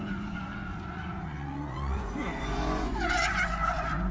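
Dodge Hellcat's supercharged 6.2-litre V8 running at low speed, heard from inside the cabin; about two seconds in the engine note rises and the deep rumble grows louder as the car accelerates.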